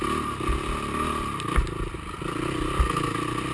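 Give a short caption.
Honda TRX450R quad's single-cylinder four-stroke engine running hard, heard onboard, its revs rising and falling again and again as it is ridden through the trail. Occasional knocks and rattles from the machine over rough ground.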